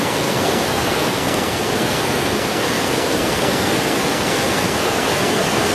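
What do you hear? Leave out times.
Rushing whitewater of river rapids.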